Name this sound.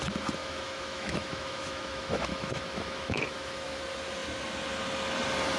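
computer fan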